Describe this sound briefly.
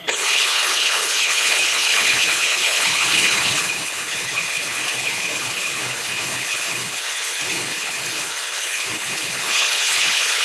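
Small handheld power tool, a rotary tool, running and grinding against a steel bolt.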